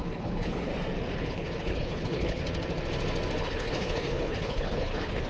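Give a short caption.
Small engine of a sugar cane juice press running steadily, driving the steel rollers as cane stalks are fed through them.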